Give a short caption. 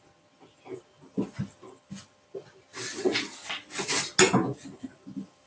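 Scattered clicks, knocks and rattles of equipment being handled while a microphone is plugged in and set up.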